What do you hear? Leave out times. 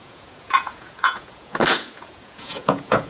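Small clicks, taps and scrapes from a snuff can being handled, with its lid knocked and worked in the hands.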